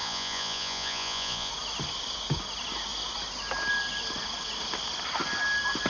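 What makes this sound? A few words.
insects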